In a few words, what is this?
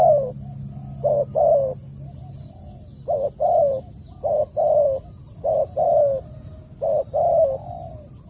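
dove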